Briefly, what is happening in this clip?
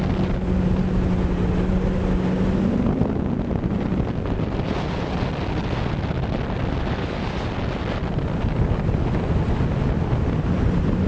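Wind rushing over the microphone at speed on a downhill run, with a low droning hum under it that comes and goes.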